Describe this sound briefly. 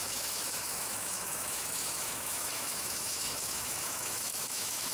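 Steady rain falling on palm fronds and the ground: an even hiss with many small drop ticks.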